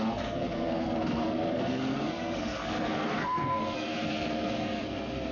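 Motorcycle engines running steadily, their pitch stepping up and down a little a few times.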